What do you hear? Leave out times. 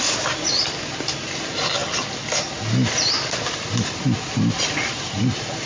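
A man eating cooked pig intestines: wet smacking and clicking chewing sounds throughout.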